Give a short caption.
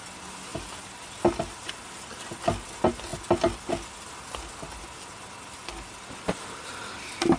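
Intermittent light knocks, taps and clatter of hands handling food, a plate and utensils.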